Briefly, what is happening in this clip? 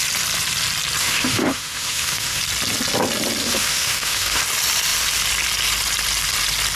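Fish frying in butter in a stainless steel pot over charcoal.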